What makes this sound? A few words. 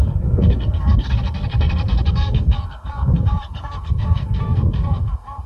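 bird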